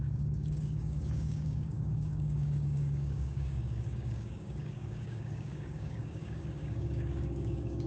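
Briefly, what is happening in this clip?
Deep exhaust rumble of a vehicle with loud mufflers, rising and falling, with water pouring from a plastic watering can into a planter bucket.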